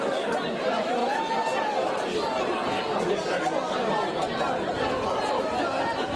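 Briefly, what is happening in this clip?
Crowd of spectators talking at once, a steady babble of many overlapping voices.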